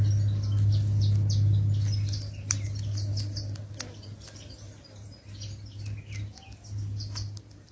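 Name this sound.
hornbill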